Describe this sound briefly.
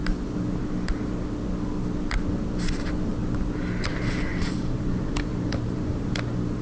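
Pages of a small spiral-bound notebook being flipped back one after another, a string of light, irregular paper ticks and flicks over a steady low hum.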